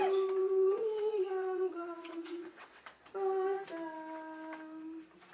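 A single woman's voice singing, or humming, slow, long-held notes in two phrases, with small steps in pitch between them. A cough comes right at the start.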